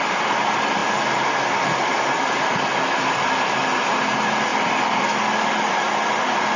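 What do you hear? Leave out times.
A steady mechanical hum and hiss, like a running fan.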